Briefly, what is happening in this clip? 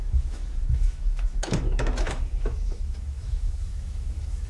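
Wooden front door being unlocked and opened.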